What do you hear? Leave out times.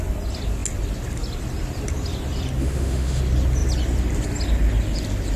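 A cat licking cloth: short, irregular rasping clicks, scattered unevenly, over a continuous low rumble.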